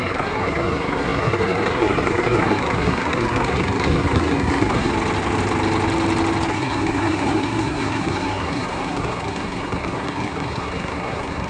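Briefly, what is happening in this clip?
Scania K360 coach's diesel engine pulling away and driving off.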